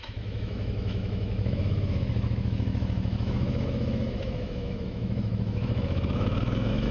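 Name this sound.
motorcycle engine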